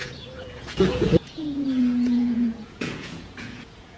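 A puppy whining: a quick rising yelp at the start, then one long whine held for about a second in the middle.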